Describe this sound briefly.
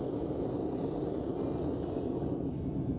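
Gas forge burner running with a steady rushing hiss while a steel horseshoe heats in the chamber.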